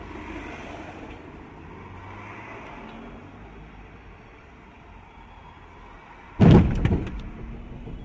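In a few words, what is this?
bang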